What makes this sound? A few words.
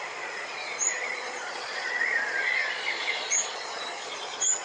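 bird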